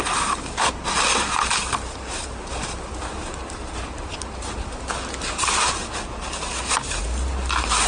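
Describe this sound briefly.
Small folding shovel digging and scraping packed snow away from a bicycle's wheels to free it from deep snow: a run of irregular crunching scrapes and knocks.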